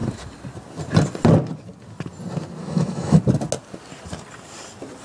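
A string of irregular knocks and thumps, five or so, with low rubbing and rustling between them.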